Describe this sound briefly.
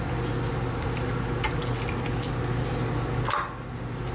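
Chef's knife slicing through raw chicken thigh on a wooden cutting board: soft squishy cutting sounds and a few faint taps.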